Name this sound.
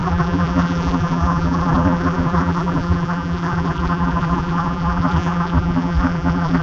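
traffic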